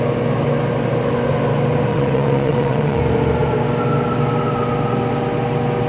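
Steady hum of running machinery in a refrigeration machine room with chillers: a low drone carrying a few steady tones, with a fainter higher tone that drifts slightly down in pitch in the middle.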